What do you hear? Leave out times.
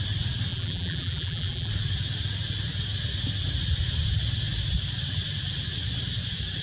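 Insects in the trees keeping up a steady, even high-pitched buzz, with a low rumble underneath.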